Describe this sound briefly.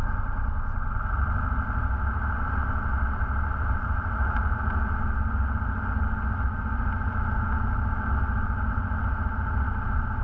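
Cessna 172 Skyhawk's piston engine idling steadily, heard from inside the cockpit.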